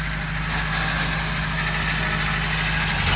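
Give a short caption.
Komatsu D20P bulldozer's diesel engine running under varying load, its note shifting up and down several times.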